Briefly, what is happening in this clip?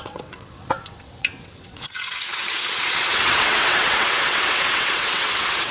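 Silkworms frying in hot oil in a wok.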